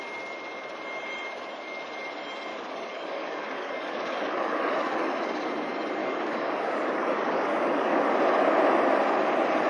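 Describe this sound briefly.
Airbus A319 corporate jet's IAE V2500 turbofans on landing: a loud jet whine close overhead with a slowly falling tone, easing off as the jet touches down and rolls away.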